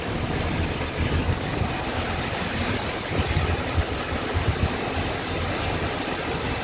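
Surf breaking and washing onto a sandy beach as a steady rush, under an uneven low rumble of wind on the microphone.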